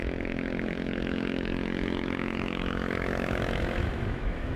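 Motorcycle engine running steadily in slow traffic, with its note rising briefly about three seconds in.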